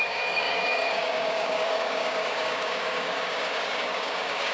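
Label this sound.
model train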